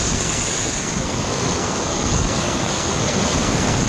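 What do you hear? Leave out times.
Whitewater rapids rushing loud and steady around a kayak as it is paddled downstream, with a thin steady high tone over the rush.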